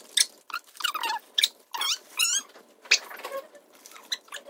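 A Maltese dog whining in rapid, short high squeaks that slide up and down, begging eagerly for a treat held in front of it.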